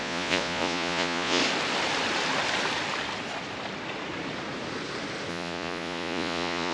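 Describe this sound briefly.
Sea surf breaking and washing up a beach: a steady rush that swells and eases.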